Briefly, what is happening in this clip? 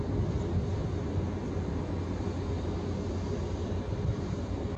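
Jet engine noise of a Boeing 737 MAX (CFM LEAP-1B), heard from a distance as a steady rumble and hiss while the airliner rolls slowly along the runway, with one engine shut down after a single-engine landing.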